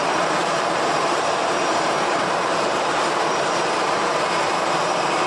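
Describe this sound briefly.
Jet airliner's turbofan engines running steadily, a loud even rush with a faint high whine.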